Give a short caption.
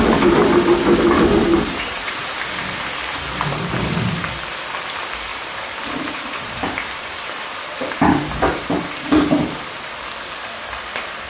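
Onions and green onions frying in hot palm oil in a nonstick frying pan.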